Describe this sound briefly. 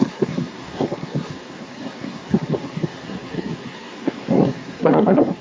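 Wind gusting on the microphone in uneven bursts, with irregular knocks and bumps.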